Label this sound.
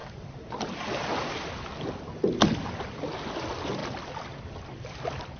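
lake waves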